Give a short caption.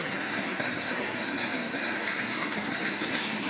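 Tank cars of a freight train rolling past close by, their steel wheels making a steady, loud rumble and clatter on the rails.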